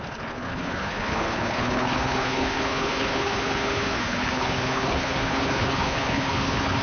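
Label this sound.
wind machine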